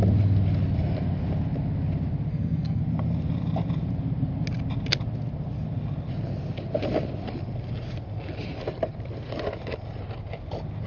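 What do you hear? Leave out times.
Tools and a bag being handled on a wooden bench: scattered clicks, knocks and rustles of metal and plastic, the loudest a pair of sharp knocks late on, over a steady low rumble.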